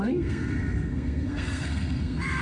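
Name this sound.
crow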